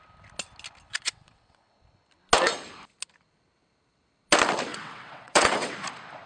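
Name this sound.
rifle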